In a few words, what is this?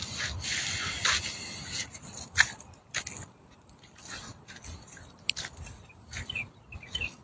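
rustling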